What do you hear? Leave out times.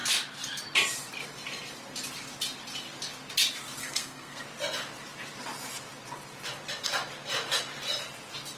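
Dishes and tableware clinking and knocking in a restaurant, many short sharp clicks at irregular intervals, over a steady low background hum.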